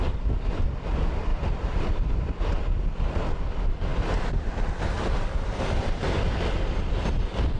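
Loud, gusting wind noise on the microphone of a motor scooter rider moving at road speed, with the ride's engine and road noise mixed in underneath.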